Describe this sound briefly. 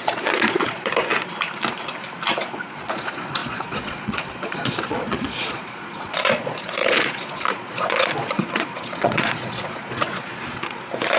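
Saint Bernard eating raw chicken from a metal bowl: chewing and gulping.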